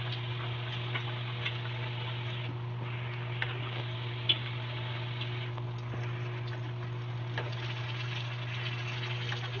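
Chicken curry bubbling as it simmers in a metal pan, stirred now and then with a ladle, with a few light clicks and one sharp click about four and a half seconds in. A steady low hum runs underneath.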